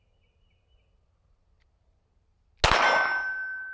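A single 9mm pistol shot from a SIG P320 Spectre Comp about three seconds in, followed by a clear metallic ringing tone that fades slowly over the next two seconds.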